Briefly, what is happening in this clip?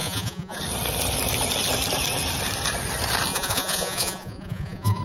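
Small electric motor and gearbox of an RC scale Suzuki Jimny crawler whirring as it drives over dirt and dry leaves.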